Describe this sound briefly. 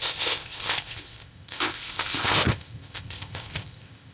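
A vinyl record's white inner sleeve rustling and crinkling in stop-start stretches as the pink LP is slid out of it and handled, with a few sharp taps.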